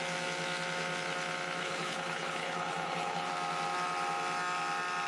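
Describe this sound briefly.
Old Krumrein & Katz jointer planing a wide ash board, its three-knife cutter head taking a 3 mm cut. A steady whine of the spinning cutter head under load, with the hiss of the cut.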